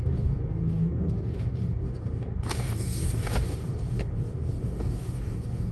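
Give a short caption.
Steady low hum inside a car.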